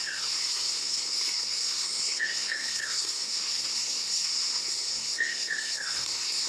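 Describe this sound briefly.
A forest bird calling.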